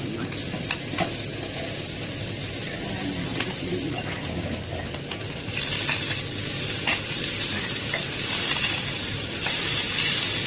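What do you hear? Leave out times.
Small whole fish frying in hot oil in a kadai, with a steady sizzle. A metal spatula stirs and scrapes them, and now and then clicks sharply against the pan.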